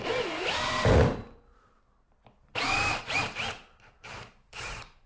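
Bosch GSB 18V-150 C brushless cordless drill/driver running in bursts on a long screw in chipboard, its motor whine rising and falling in pitch, with a heavy low thump about a second in. A second shorter run follows near the middle, then a few brief blips of the trigger.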